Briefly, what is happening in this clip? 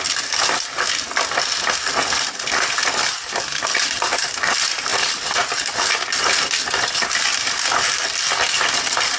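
Hand-cranked drum of a 1994 TYCO Doctor Dreadful Ice Scream Machine turning, with ice and rock salt rattling and grinding inside: a loud, continuous crackling clatter of many small clicks. The chilled drum is being turned to freeze the ice cream mixture onto it in layers.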